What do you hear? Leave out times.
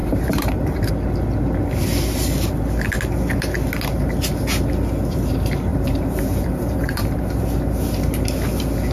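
A cat eating from a dish, crunching and chewing dry kibble in scattered, irregular crunches over a low steady hum.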